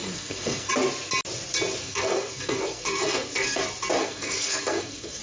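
A metal spoon stirring and scraping the bottom of an aluminium cooking pot, in repeated strokes about three a second, while onion, whole spices and ginger-garlic paste sizzle in the oil.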